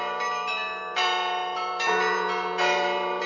Carillon de la collégiale église St Piat - Seclin (Nord)
Ritournelles automatisées
France métropolitaine, France